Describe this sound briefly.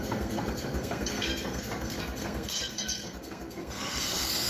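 Steady hiss of a running forge.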